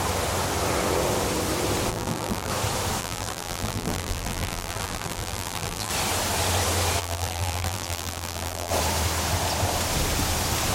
Soundscapes > Nature
countryside-day-breeze and birds 2
ambiance recorded in a farm near a route. Very few vehicles passing by.